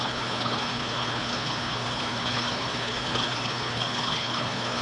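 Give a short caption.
Film projector running: a steady mechanical whirr with a low hum and a thin high whine, unchanging throughout.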